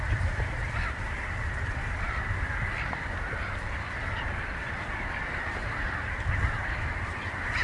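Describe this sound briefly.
Wetland ambience: a steady, dense chorus of many birds calling among the reeds, with a low rumble underneath.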